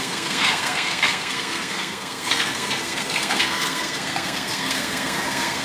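Gypsum plant machinery running: a steady mechanical hum with continuous rattling and crunching, from the rotary kiln drum and the equipment that carries the calcined gypsum powder onward.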